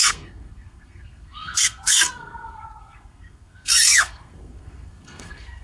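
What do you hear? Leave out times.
Four short, loud, high-pitched animal calls.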